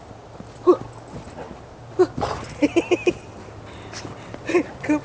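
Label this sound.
dog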